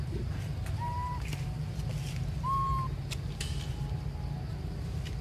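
Two short whistled animal calls, each a steady note under half a second long, about a second and a half apart, over a steady low rumble and a few faint clicks.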